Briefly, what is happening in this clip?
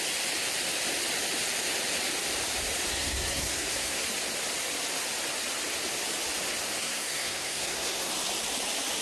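Small waterfall pouring steadily over mossy rock and splashing into a pool. The rush of water shifts in tone a few times.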